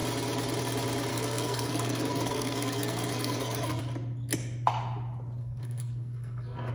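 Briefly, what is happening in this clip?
Singer Featherweight sewing machine stitching a seam.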